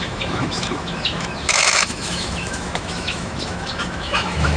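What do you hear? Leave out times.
Birds chirping faintly.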